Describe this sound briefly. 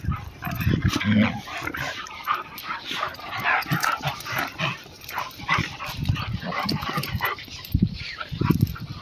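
Dogs at play: scattered scuffles and low thumps.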